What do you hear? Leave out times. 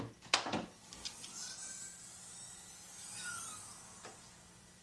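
A few sharp knocks and clicks.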